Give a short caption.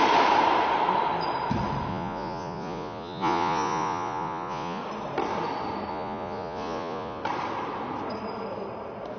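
Frontenis rallies: a rubber ball struck by strung rackets and smacking off the front wall, each hit ringing on in a large echoing hall.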